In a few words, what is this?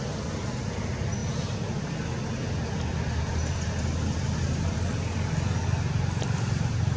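background noise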